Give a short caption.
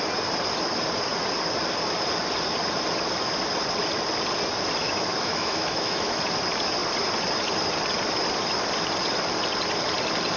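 Steady high insect chirring over a constant watery hiss.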